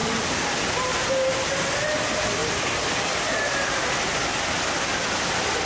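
Steady rush of a waterfall: an even, unbroken hiss of falling water, with faint snatches of distant voices.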